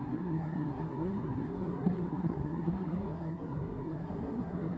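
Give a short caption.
Santiago Metro NS-16 rubber-tyred train running: a steady rumble with a faint motor whine above it, heard from on board.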